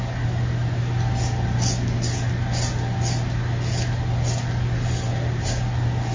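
A colored pencil being sharpened after its point broke: faint, regular scraping strokes of the pencil sharpener, about two a second, starting just under one and a half seconds in, over a steady low hum.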